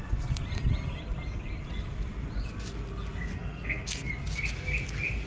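Small birds chirping in the background, with a run of short chirps from about three and a half seconds in, over a steady low rumble. A few sharp clicks, the loudest a thump about half a second in.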